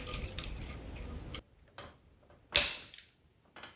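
A few light metallic clicks and clinks of a brass synchronizer locking ring being handled and seated onto a steel transmission gear shaft, the sharpest about three seconds in.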